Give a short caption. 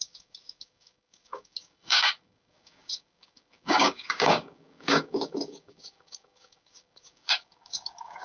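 Steel hex screws being taken out of a brass pipe-tapping saddle clamp and set down on a table: scattered metallic clicks and clinks.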